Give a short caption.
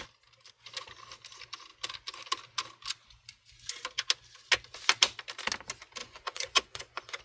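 Bursts of quick, light clicks and tapping mixed with scraping, from hands and a screwdriver working small parts on the opened all-in-one computer's metal chassis, with short pauses between.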